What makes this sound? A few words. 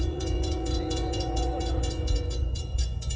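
train horn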